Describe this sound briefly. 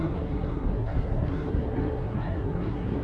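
Waterfall: a steady, low rushing roar of falling water.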